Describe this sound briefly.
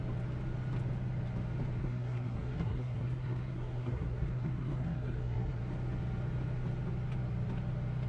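The 130-horsepower McCormick MC130 tractor's diesel engine is running at a steady, even drone under load, heard from inside the cab as it pulls a 32-disc harrow through dry soil.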